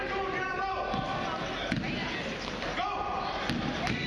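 A basketball bouncing on a gym floor during play, a few sharp thuds, over voices of players and spectators echoing in the gym.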